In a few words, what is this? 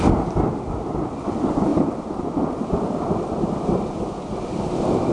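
thunderstorm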